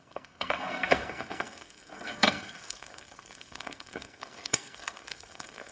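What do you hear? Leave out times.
Butter sizzling and foaming around tofu in a wrought-iron pan while it is basted with a metal spoon.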